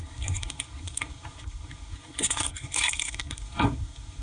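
A car key jangling and scraping as it is fitted into the key-operated bonnet lock behind the badge of a 2007 Ford Focus, with a few light taps and one sharp metallic click a little before the end. This is the bonnet release being worked with the key after a home repair of its snapped lock.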